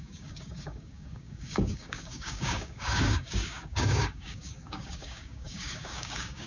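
Crochet hook working thick flat ribbon yarn in double crochet: faint rubbing and rustling as the yarn is drawn through the loops. A light click comes about one and a half seconds in, and two louder rustles follow about a second apart, the second the loudest.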